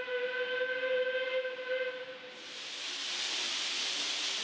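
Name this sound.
steam locomotive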